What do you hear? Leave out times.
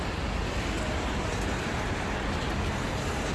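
Steady outdoor background noise with a deep low rumble and no distinct events.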